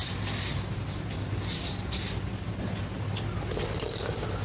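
A person slurping soupy seblak broth from a spoon: a few short sips, about two seconds apart, over a steady low hum.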